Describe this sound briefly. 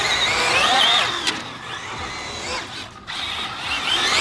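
Arrma Felony 6S BLX 1/7-scale RC car's brushless motor whining up and down in pitch with repeated bursts of throttle, its tyres skidding and squealing on asphalt as it slides.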